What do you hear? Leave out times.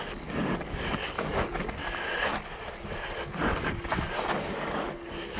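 Mountain bike descending a steep, rough dirt trail: tyres rolling over the ground with irregular knocks and rattles as the bike hits bumps, and wind on the microphone.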